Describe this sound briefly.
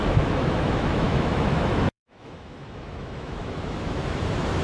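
Waterfall rushing, a steady roar of falling water.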